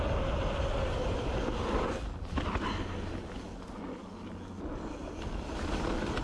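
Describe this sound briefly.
YT Jeffsy full-suspension mountain bike descending a dry, rutted dirt trail: steady tyre rumble and rattle over dirt and rocks, with wind rushing over the camera microphone. The noise eases briefly a couple of times.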